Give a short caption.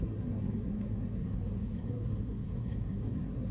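Peterbilt 389 semi truck's diesel engine running steadily under way, a low drone with small shifts in pitch.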